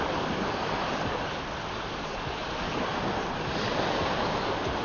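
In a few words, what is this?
sea waves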